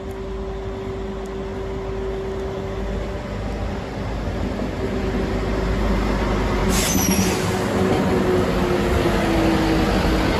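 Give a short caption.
A Tesmec yellow-and-blue rail vehicle approaching and passing along the platform.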